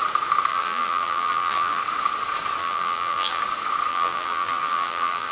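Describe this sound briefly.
Dusk chorus of caatinga insects: steady, high-pitched cricket-like trilling at two pitches, with short pulsed chirps.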